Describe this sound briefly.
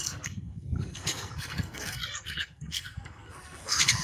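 A flock of gulls calling while they circle to be fed.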